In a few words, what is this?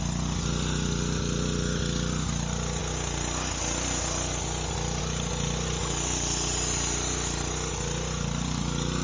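pressure washer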